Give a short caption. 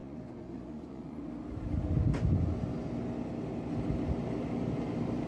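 Room air conditioner running.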